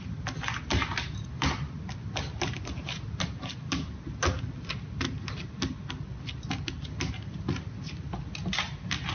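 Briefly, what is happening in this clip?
A puppy's claws clicking and tapping irregularly on a hardwood floor as it scampers and pounces, with light jingling from its collar.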